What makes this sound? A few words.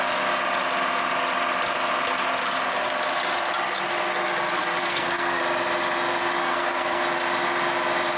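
hammer mill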